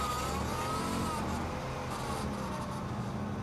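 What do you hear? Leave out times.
BMW E36 M3 power steering pump whining as the wheel is turned, its pitch wavering up and down and coming back in bouts, over the low running of the S52 inline-six. The whine is the sign of low power steering fluid.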